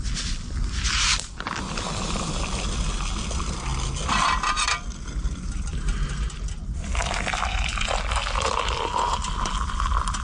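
A foil food pouch crinkling as it is squeezed out near the start, then hot water poured from a small camping pot into a steel mug, a sustained splashing pour over the last few seconds.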